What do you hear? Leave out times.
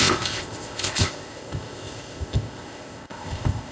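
Rhubarb stalks knocking and rubbing on a wooden cutting board.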